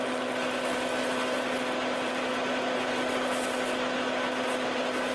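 Steady whirring hum of a small motor, like a fan, running evenly with no change in level.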